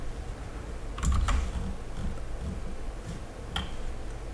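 A few faint computer keyboard keystrokes, spaced out as single clicks rather than a steady run of typing.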